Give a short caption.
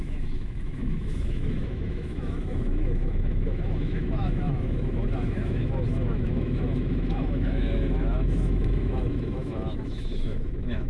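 Inside a 2003 Mercedes-Benz 814D bus on the move.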